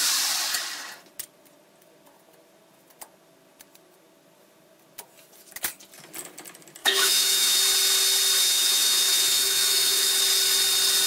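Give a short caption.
Metal lathe running with a steady whine.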